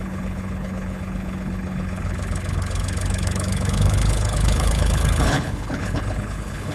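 Diesel engine of a Powertrac Euro tractor working under load as it pulls a trolley of earth. Its sound grows louder from about halfway and drops back suddenly about five and a half seconds in.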